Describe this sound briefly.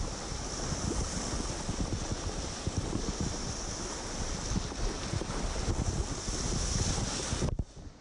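Small waves breaking and washing over the shallows, with wind rumbling and buffeting on the microphone.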